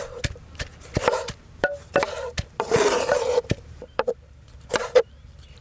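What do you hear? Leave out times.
Steel chef's knife dicing tomatoes on a wooden cutting board.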